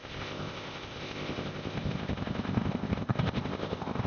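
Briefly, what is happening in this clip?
Boeing CH-47 Chinook tandem-rotor helicopter taking off: turbine and rotor noise dips briefly.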